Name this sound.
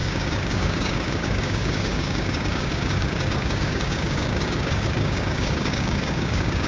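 tractor engine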